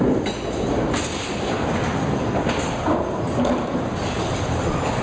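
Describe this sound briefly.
Duckpin bowling alley din: a steady rumble of balls rolling on wooden lanes and pinsetter machinery.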